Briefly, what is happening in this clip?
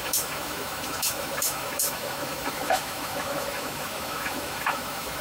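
Light, sharp clicks of a small screwdriver turning a Stratocaster-style bridge saddle's intonation screw as the saddle is wound back.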